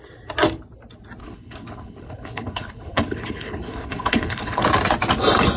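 Plastic clicks and rattles from a smoke alarm's housing and battery being handled. A sharp click comes about half a second in, then a run of clicking and scraping grows louder as the cover is worked back onto the base.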